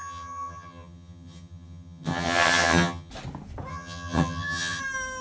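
A tabby cat meowing twice for its food, two long drawn-out meows of steady pitch a few seconds apart. A short, loud noise comes between the two meows.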